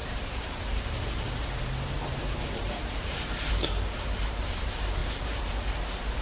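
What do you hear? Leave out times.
Graphite pencil scratching across drawing paper in quick, repeated hatching and shading strokes. The strokes come in runs.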